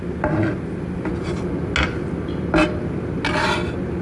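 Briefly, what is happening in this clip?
Metal fish spatula scraping across a wooden cutting board in about five short strokes, with a few sharp clacks, as it gathers up crumbled boiled egg. A faint steady low hum runs underneath.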